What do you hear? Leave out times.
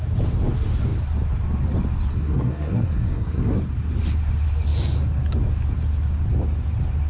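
Wind buffeting the microphone in a steady low rumble.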